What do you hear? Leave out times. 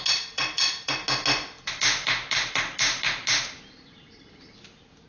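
Light, quick hammer taps on a punch, driving a wire inlay down into the groove of a steel sword blade.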